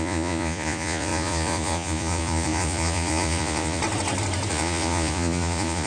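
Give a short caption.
Chevrolet Camaro SS V8 idling steadily.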